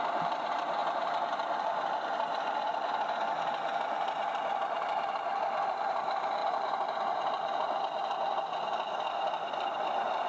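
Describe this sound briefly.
00 gauge model diesel locomotives running on DCC-controlled track, giving a steady mechanical running hum.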